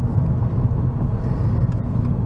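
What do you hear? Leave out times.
Steady low rumble of engine and road noise inside the cabin of a new Subaru WRX with its 2.4-litre turbocharged flat-four, heard while the car is being driven.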